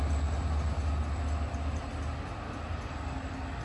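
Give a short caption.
Trains pulling out: a CDOT GP40-3H diesel locomotive and Kawasaki M8 electric multiple-unit cars moving past.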